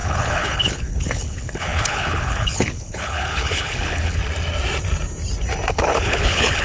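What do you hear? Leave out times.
Small electric RC rock crawlers driving over granite.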